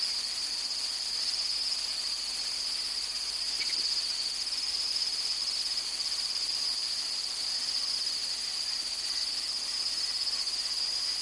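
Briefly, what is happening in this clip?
Steady, high-pitched chorus of crickets, continuous and unbroken.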